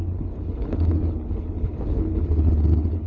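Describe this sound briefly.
Wind buffeting the microphone of an action camera on a road racing bicycle at speed.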